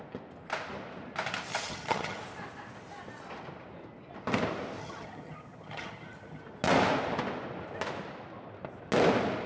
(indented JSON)
{
  "title": "Soldiner Str, Berlin, Germany - New Year's Eve fireworks",
  "date": "2013-01-01 00:15:00",
  "description": "Various fireworks exploding up close and in the distance. Recording is made from a balcony so there is some very quiet voices in the the background.",
  "latitude": "52.56",
  "longitude": "13.38",
  "altitude": "46",
  "timezone": "Europe/Berlin"
}